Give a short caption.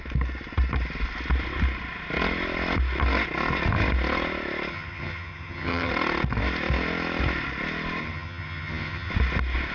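Off-road dirt bike engine revving up and down over and over as it is ridden along a rough trail, with frequent sharp knocks and clatter.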